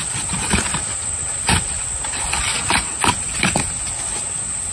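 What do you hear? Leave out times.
Dry twigs, bark and cardboard crackling and snapping as they are broken and torn by hand to lay kindling.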